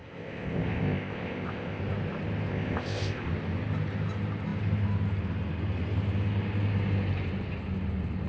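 A steady low rumble of open-air ambience that fades in at the start and holds on, with a short high-pitched chirp about three seconds in.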